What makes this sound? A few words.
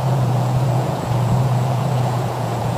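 ambience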